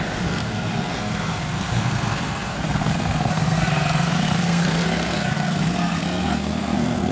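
Mitsubishi Fuso truck's diesel engine straining while the loaded truck is stuck in deep mud. The engine note swells and rises slightly about halfway through, then eases back.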